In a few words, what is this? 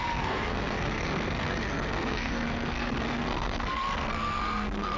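siren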